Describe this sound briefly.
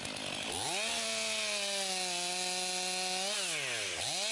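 Stihl MS 500i two-stroke chainsaw sawing into the base of a pine trunk, revving up and falling back in a string of short cuts.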